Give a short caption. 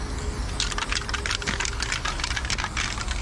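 Loop Colors aerosol spray paint can hissing in bursts.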